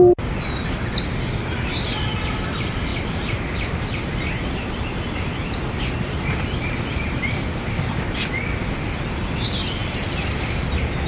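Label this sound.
wolf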